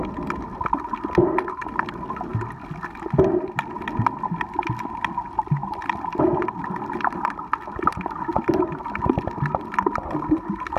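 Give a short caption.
Underwater sound picked up by a camera in the water over a coral reef.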